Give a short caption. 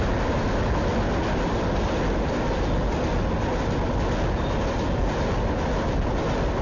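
Multi-tone horn of a WAP-7 electric locomotive sounding two long, loud blasts.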